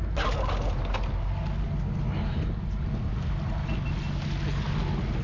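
Sportfishing boat's engines running with a steady low drone, with a hiss of water and wind over it.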